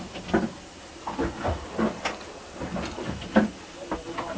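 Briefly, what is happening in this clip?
Irregular knocks and thumps, a dozen or more spaced unevenly, over a low background.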